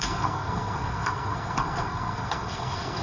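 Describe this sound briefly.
Side cutters snipping through the legs of a suspected faulty 7414 logic chip on a pinball CPU board, one pin at a time: about a dozen sharp, irregular clicks.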